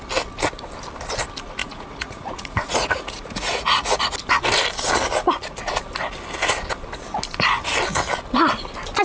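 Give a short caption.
Close-miked eating sounds: wet chewing, lip-smacking and sucking on sticky, sauce-covered meat, with many short smacks and clicks and quick breaths between mouthfuls.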